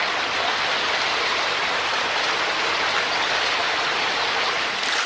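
A shallow stream running over rocks: a soft, steady rush of water.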